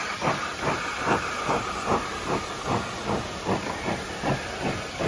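Steam locomotive chuffing evenly, about two and a half exhaust beats a second over a steady steam hiss, as it pulls its train away slowly, heard from a coach behind it.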